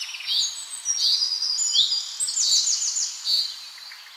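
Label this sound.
birds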